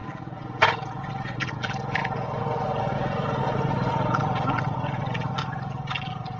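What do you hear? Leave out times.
Bare hands working wet mud and water in a dug hole.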